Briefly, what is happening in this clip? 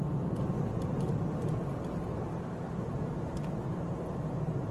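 2012 Ford Fiesta driving along at a steady pace, heard inside the cabin.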